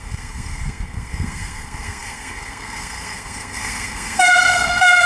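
Freight train hauled by an electric locomotive approaching with a rising rumble. About four seconds in, the locomotive sounds its horn in two short blasts, the second a little longer.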